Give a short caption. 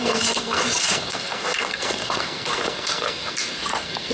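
Close-miked eating sounds: wet chewing, lip smacks and slurps of spicy noodles, with many sharp clicks and taps of fingers picking food off a metal tray.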